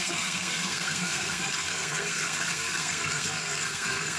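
Toilet cistern flushed with its water supply turned off, so the tank drains into the bowl without refilling: a steady rush of running water.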